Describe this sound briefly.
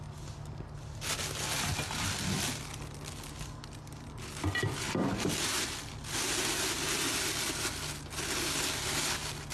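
Plastic wrapping crinkling and rustling in repeated bursts as it is handled and pulled off a pressure cooker's inner pot.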